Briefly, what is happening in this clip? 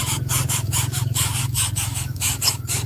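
Rapid dry rustling and crackling as a coucal works its bill among its chicks in a nest of dead palm fronds, over a steady low hum.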